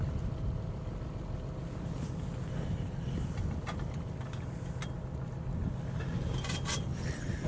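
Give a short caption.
Wind buffeting the microphone over a steady low hum on a boat at sea.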